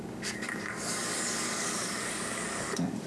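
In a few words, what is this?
breath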